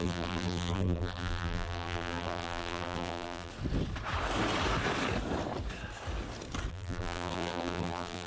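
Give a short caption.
Wind buffeting a GoPro's microphone during a fast descent of a steep mogul run.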